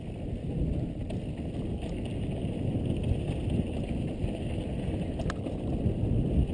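Wind rushing over a helmet-mounted camera's microphone, with the low rumble of mountain-bike tyres rolling fast over a dry dirt trail; one sharp click a little after five seconds in.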